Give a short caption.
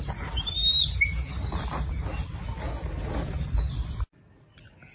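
High chirping animal calls over a steady low hum.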